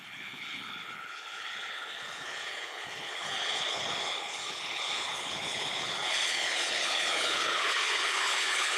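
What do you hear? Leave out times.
Radio-controlled Airworld ME262 model jet's turbine engines whooshing as the jet flies past, growing steadily louder as it comes in low.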